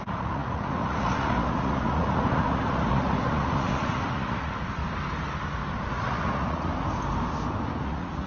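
Distant road traffic: a steady rushing noise that swells a little through the middle and eases off again, with a faint click just after the start.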